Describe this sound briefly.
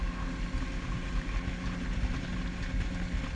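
A small fishing boat's motor running steadily at speed, a constant low hum under the rush of water along the hull and wind.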